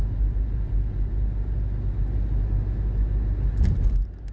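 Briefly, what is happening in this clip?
Car driving at road speed, heard from inside the cabin: a steady low rumble of engine and tyres on asphalt.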